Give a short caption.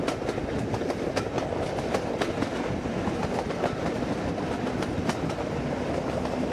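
Class 37 diesel locomotive 37109 with its English Electric 12CSVT V12 engine running under power, heard loud and steady from an open window of the coach behind. The wheels click over rail joints throughout.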